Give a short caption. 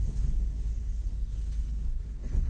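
Steady low rumble inside the cabin of a Tata Tiago hatchback crawling along a rutted, muddy dirt track: tyre, suspension and engine noise.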